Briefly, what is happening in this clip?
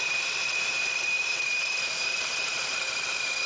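Engine running at a steady speed, not revved, with the steady high whine of a gear-driven Paxton Novi 1000 centrifugal supercharger over the 4.6-litre V8.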